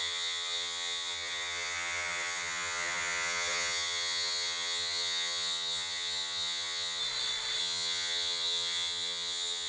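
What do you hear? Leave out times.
Electric angle grinder with a high-grit flap disc grinding the old clear coat off a Pontiac Fiero's cast aluminium wheel: a steady motor whine over a hiss of abrasion.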